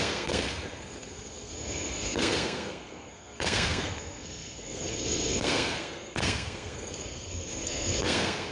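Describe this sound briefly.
World Class 'Goonies' 500 g 12-shot fireworks cake firing its shots.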